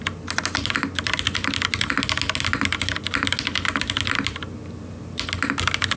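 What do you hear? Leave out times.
Typing on a Matrix Lab Navi mechanical keyboard with Cherry Hyperglide MX Black linear switches in a full aluminium plate with no foam, under GMK keycaps. It is a fast, steady run of keystrokes with two short pauses.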